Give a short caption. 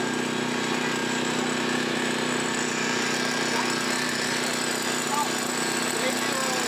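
A steady mechanical buzzing drone that runs unchanged throughout, with indistinct voices in the background.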